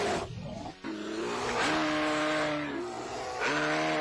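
Loud, drawn-out bear roars: a rough burst at the start, then a long held roar from about a second in to nearly three seconds, and another starting shortly before the end.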